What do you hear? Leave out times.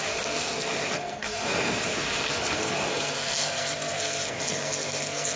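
Pressure washer running, its pump motor humming steadily under the hiss of the high-pressure jet spraying a truck's steel chassis frame.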